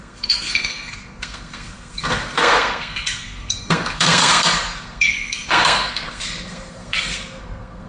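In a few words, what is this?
air tool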